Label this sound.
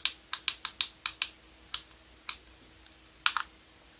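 push button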